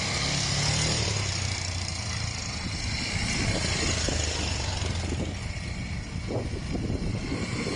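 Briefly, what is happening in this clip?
Several ATV (quad bike) engines running as the quads ride past on a dirt track.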